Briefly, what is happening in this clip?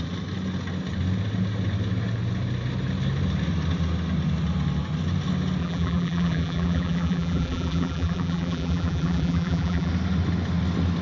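Kubota DC-70 combine harvester's diesel engine running steadily under load while it cuts and threshes rice, a loud low drone that shifts slightly in pitch now and then.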